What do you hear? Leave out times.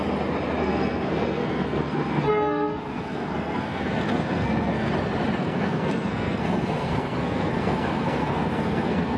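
A long rake of LHB passenger coaches rolling past at speed behind a diesel locomotive: a steady clatter of wheels over rail joints.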